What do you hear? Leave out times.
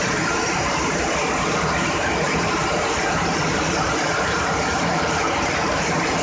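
Steady, loud din of a large ship's diesel engine running in its engine room: a dense mechanical noise with a few faint steady hums, unchanging throughout.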